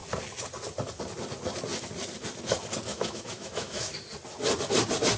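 Stiff-bristled scrub brush scrubbing back and forth over a baking soda and vinegar paste on a dishwasher door's plastic detergent dispenser, a rhythmic scratchy rubbing as it works at caked-on soap buildup. The strokes get louder about four and a half seconds in.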